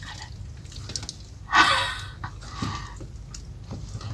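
People eating sandwiches: small scattered clicks of chewing, biting and handling the bread, with one short, louder burst of noise about one and a half seconds in.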